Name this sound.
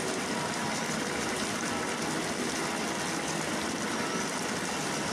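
flowing water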